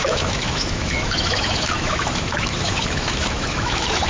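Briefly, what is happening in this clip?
Pool water splashing and lapping in small irregular splashes as a baby is held and moved in the shallow water.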